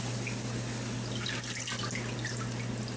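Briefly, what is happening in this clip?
Water running and dripping off a bunch of blanched Swiss chard held up in tongs, splashing into a tub of water.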